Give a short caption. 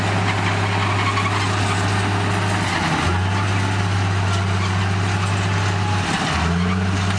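Crawler bulldozer's diesel engine running steadily while pushing sand.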